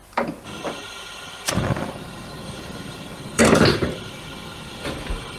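A match is struck and a gas stove burner lights, followed by a faint steady hiss of the gas flame. About three and a half seconds in, a stainless steel pot knocks down onto the burner grate, the loudest sound here.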